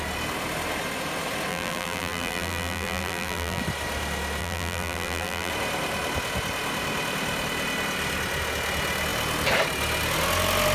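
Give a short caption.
Komatsu 3-ton forklift engine idling steadily.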